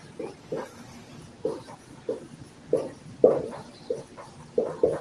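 Marker writing on a whiteboard: about a dozen short, irregular pen strokes.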